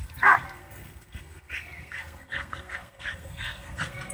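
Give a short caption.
Dogs barking and yipping, worked up by a drone flying low over them.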